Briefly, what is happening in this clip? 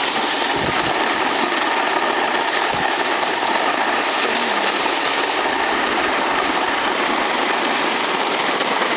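Snowboard sliding and scraping over packed snow on a steady downhill run, mixed with wind rushing over the microphone.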